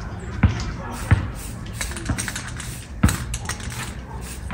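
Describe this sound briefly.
Aerosol spray paint hissing from a rattle can in short bursts, mixed with clicks from handling the can and rifle.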